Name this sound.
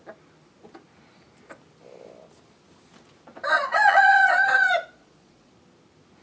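rooster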